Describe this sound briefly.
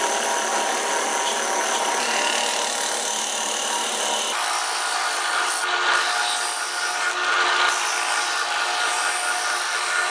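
Drill press spinning a sanding drum while the edge of a laminated plywood workpiece is pressed and rubbed against it. The steady whir changes abruptly several times and is louder in the last part.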